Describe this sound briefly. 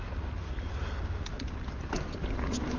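Mountain bike rolling over a dirt trail: a steady rumble of tyres and wind on the camera, with knocks and rattles from bumps.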